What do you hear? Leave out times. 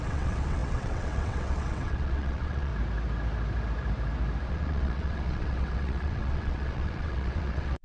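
Steady outdoor street noise, a low rumble of road traffic.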